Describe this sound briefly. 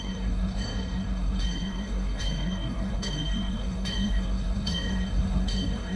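Diesel locomotive approaching slowly.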